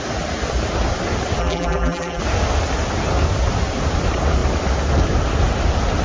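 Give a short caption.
Surf breaking and washing up the shore, a steady rush of noise, with wind buffeting the microphone in a low, flickering rumble.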